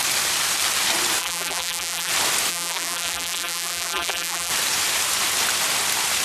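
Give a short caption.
Soft rain falling steadily, an even hiss with scattered individual drop ticks.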